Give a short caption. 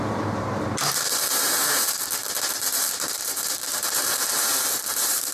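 Electric arc welding.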